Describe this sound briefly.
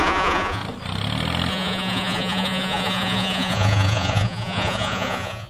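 Tractor engine starting and running steadily.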